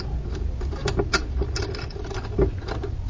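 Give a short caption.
Irregular small clicks and taps of a nut being threaded by hand onto a bolt on the mounting bracket of a sewing-machine servo motor, with hands handling the motor housing.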